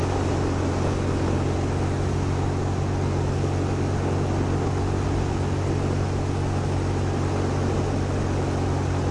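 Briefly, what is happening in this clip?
2006 Ducati Monster 620's air-cooled L-twin engine running steadily at cruising speed, with wind rush over the microphone.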